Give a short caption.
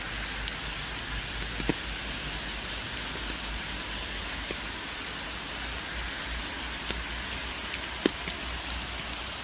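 Water drops falling on wet leaves and a path in woodland: a steady hiss with many scattered sharp ticks of individual drops, over a low rumble.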